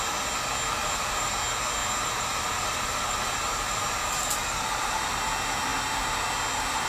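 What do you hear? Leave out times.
Electric heat gun running steadily, its fan blowing hot air onto a half-inch PVC pipe plug to soften it for shaping.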